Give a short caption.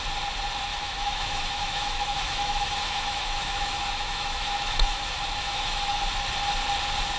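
Motorcycle riding at a steady speed, its engine holding one steady whine under heavy wind rush on the microphone.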